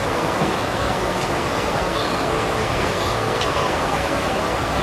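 Steady outdoor background noise with faint, short bird chirps about once a second and a couple of sharp higher chirps.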